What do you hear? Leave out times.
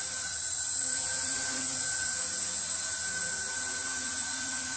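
WLtoys V922 six-channel micro RC helicopter in flight, its electric motors and spinning rotors giving a steady high-pitched whine.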